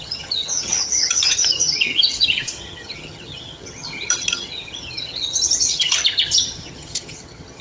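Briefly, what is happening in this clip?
Small birds chirping and singing, with short high calls and quick trills repeating throughout.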